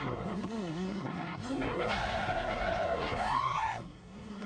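FPV drone's motors whining, the pitch climbing sharply and falling back several times as the throttle is punched and let off, with a low steady hum at low throttle in between. Rushing wind noise runs underneath.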